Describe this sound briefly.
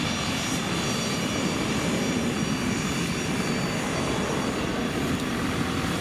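The twin rear-mounted Williams FJ44-3A turbofans of a Cessna Citation CJ2+ business jet running at taxi power. It is a steady jet rush with several thin, high whining tones over it.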